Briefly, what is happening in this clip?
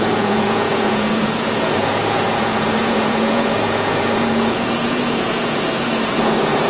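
HP Multi Jet Fusion 3D printer and its extraction fans running with a steady mechanical hiss and hum.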